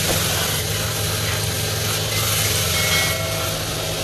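Belt sander motor running with a steady hum while an electric iron's soleplate is ground against the abrasive belt. The grinding hiss swells and fades again in passes about a second or so long.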